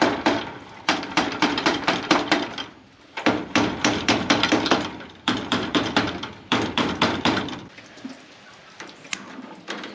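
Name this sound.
hammer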